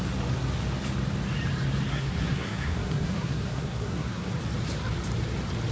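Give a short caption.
A boat's engine running with a steady low hum.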